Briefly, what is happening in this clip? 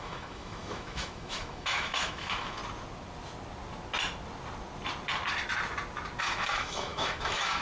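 Small screws and a lazy Susan bearing handled on a plywood board: light metal and plastic clinks and rattles. A few single clicks come first.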